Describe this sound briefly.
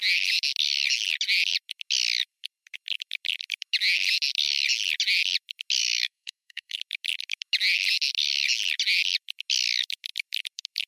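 Swiftlet lure call track (suara panggil walet), played to draw swiftlets into a nesting house: a dense, high chittering twitter of many swiftlets.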